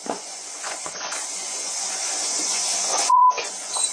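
Steady hiss on the bodycam's audio that slowly grows louder, cut by a short, loud single-pitch censor bleep about three seconds in.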